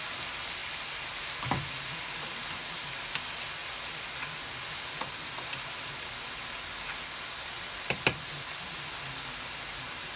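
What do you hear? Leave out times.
Sliced beef sizzling steadily in a hot wok, with a few sharp pops.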